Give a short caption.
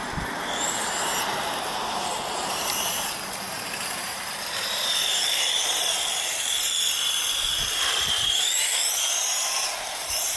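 A 1/10-scale RC touring car's motor and gears whining, the pitch rising and falling again and again as it speeds up and slows down, with tyre noise on asphalt.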